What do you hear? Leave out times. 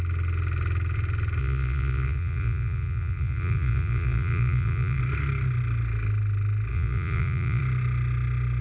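Quad (ATV) engine running steadily, its revs rising and falling a few times.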